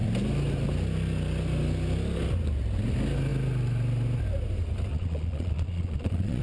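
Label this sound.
ATV engine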